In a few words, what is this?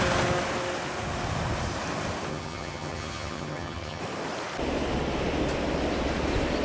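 ship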